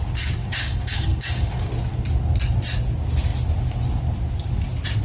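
Ratchet socket wrench clicking in short strokes, about three a second, as it backs out the 10 mm bolt holding an ignition coil. The clicking stops about three seconds in.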